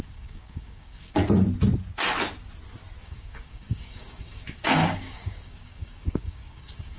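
Plastic toiletry bottles being knocked over by a cat and landing on a tiled shelf: a couple of hollow knocks about a second in, another sharp knock about four and a half seconds in, and a few faint taps later.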